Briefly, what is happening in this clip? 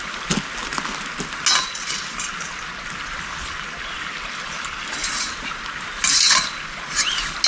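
Metal tent poles clinking and knocking together as they are handled.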